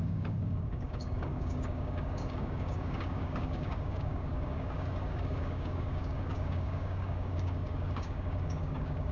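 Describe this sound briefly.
Off-road wrecker's engine running steadily under load as it tows a disabled lifted pickup on its hook, with frequent clanks and rattles from the tow chains and loose gear in the wrecker's bed.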